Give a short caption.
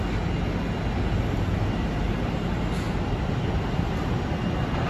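Steady low rumble of factory machinery running, with a few light knocks.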